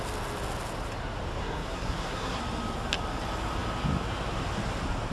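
City street traffic noise: a steady wash of passing cars and street sound, heard while walking along a busy avenue, with one sharp click about three seconds in.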